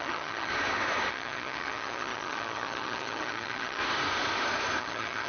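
BAE Hawk T1 jet trainer taxiing, its Adour turbofan engine at low power: a steady rushing whine with a thin high tone above it.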